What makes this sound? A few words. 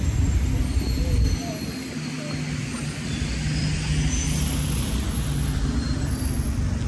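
truck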